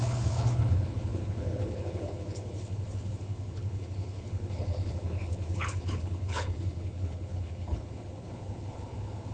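Panasonic 16 kg top-load washing machine in its spin cycle, a steady low hum from the spinning drum. A few short sharp clicks come about five and a half to six and a half seconds in, as a dog jumps up beside the machine.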